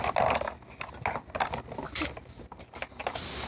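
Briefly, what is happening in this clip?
Irregular clicks, knocks and rustling from things being handled and moved about.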